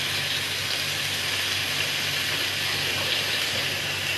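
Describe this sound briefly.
Paneer and vegetable skewers sizzling steadily in hot oil in a pan over a high flame.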